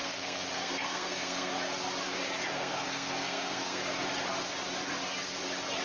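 Fried noodles sizzling in a hot wok while a metal spatula stirs and scrapes them, with a steady low hum underneath.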